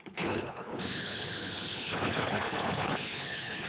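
Vertical bandsaw being switched on with a few clicks at its motor starter. About a second in, the blade starts running steadily, cutting through a handlebar tube.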